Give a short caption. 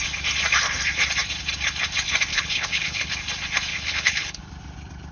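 Airbrush being cleaned: cleaner and air hissing through it.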